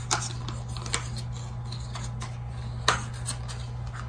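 Soft rustles and a few short clicks of cosmetic products being handled while the next item is taken from the box, over a steady low hum.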